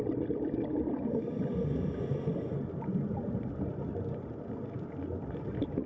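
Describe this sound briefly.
Underwater sound from a diving camera: a steady muffled rushing.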